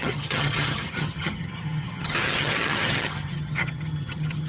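A plastic bag crinkling and rustling as bean sprouts are handled and tipped into a plastic salad spinner basket, loudest for about a second midway. A low steady hum sits underneath.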